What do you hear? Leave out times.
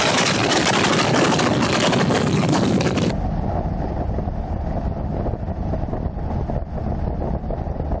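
An SNJ-2's Pratt & Whitney R-1340 radial engine droning in flight with a steady hum, heard muffled from inside the cockpit.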